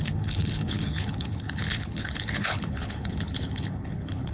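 Plastic-foil wrapper of a trading-card booster pack being torn open and crinkled in the hands: a continuous crackly rustling, with one louder crackle about two and a half seconds in.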